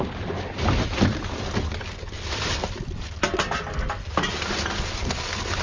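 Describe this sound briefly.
Gloved hand rummaging through rubbish in a plastic wheelie bin: plastic wrappers, cardboard packaging and bags crinkling and rustling in bursts with short pauses, over a steady low rumble.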